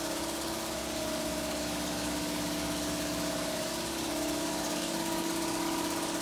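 Pit bike's small single-cylinder engine idling steadily through its aftermarket exhaust, its pitch shifting slightly about halfway through.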